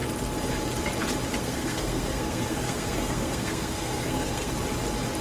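Sukiyaki broth simmering in a pan on a portable gas burner: a steady, faint bubbling hiss.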